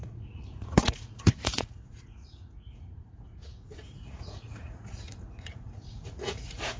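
A few sharp knocks, loudest about one and a half seconds in, as a Cadillac DeVille alternator is forced out of its mounting in the engine bay, followed by quieter handling.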